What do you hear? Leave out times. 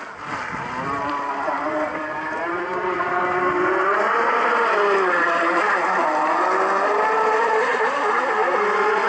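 Motors of a Techtoys V24 radio-controlled powerboat whining as it runs across the water, the pitch rising and falling as the throttle is worked.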